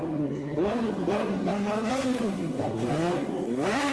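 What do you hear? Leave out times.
Sportbike engine revved hard again and again, its pitch climbing and falling, with tyre squeal during stunt riding.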